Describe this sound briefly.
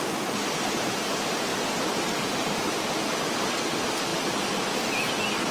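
Steady rush of a jungle stream's running water.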